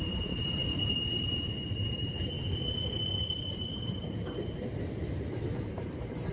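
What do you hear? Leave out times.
Freight train passing: the last of four SCT CSR-class diesel locomotives runs by.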